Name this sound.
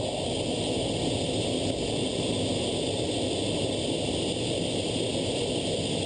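jet engine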